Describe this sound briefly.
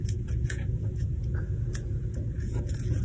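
Notebook paper being folded and creased by hand: soft rustling with many small scratchy ticks as the sheet is swivelled and pressed down. A low steady hum runs underneath.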